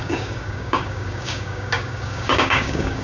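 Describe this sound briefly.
Pan of cooking oil heating on a gas stove: a few scattered light ticks and clicks over a low steady hum.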